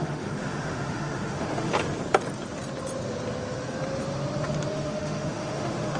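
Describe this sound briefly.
Arcimoto FUV electric three-wheeler driving, with its drive whine falling as it slows and rising again as it speeds up, over steady road and wind noise.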